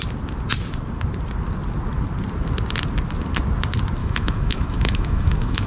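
Wood campfire crackling and popping throughout, with a sharp pop about half a second in.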